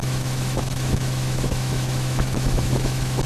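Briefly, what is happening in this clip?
A 50 HP Mercury CommandThrust (Bigfoot) outboard motor running steadily under way, a constant low drone that holds the same pitch throughout, over rushing water and wind noise, with occasional faint knocks.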